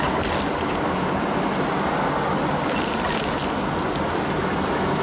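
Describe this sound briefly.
Car driving slowly, heard from inside the cabin: a steady engine hum and road noise.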